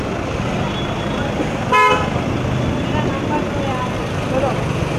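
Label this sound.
car horn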